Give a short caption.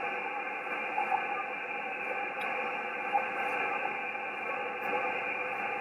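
Shortwave receiver hiss and band noise from an Icom IC-7610 on 20-metre single sideband, heard in a gap between transmissions.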